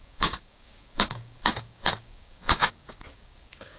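Wooden toothpick punching through cling film stretched over plastic cups: a series of about six sharp pops, roughly one every half second, that stops about two-thirds of the way through.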